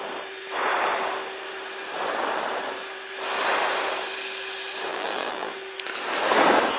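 A person breathing into a live microphone on an aircraft intercom: four slow breaths over steady radio hiss, with a faint steady hum that stops about six seconds in.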